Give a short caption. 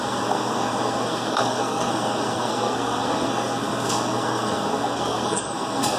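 Steady fan hum with a faint whine, and a few light metallic clicks and taps as a hand screwdriver works on a UPS battery module's metal housing.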